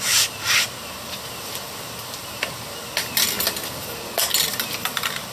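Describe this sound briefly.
A few clicks and taps.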